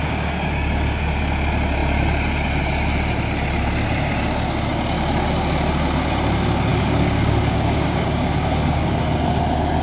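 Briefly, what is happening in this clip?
Farm tractor diesel engine running steadily under load, pulling an implement through flooded paddy mud.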